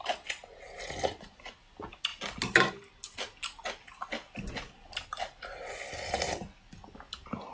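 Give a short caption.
Scattered clicks, taps and rustles of eating at a table: chopsticks tapping against paper ramen cups and a kimchi plate, cups picked up and set down on a metal tray, and a cup-noodle lid peeled back.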